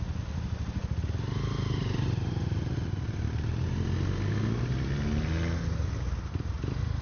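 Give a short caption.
Engines in slow traffic: a motorcycle engine running close by, with a VW Golf GTI just ahead.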